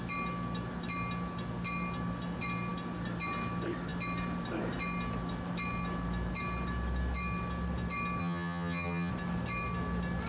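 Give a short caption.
Amtrak Surfliner train pulling away from the station, its low running hum and wheel noise fading as it goes.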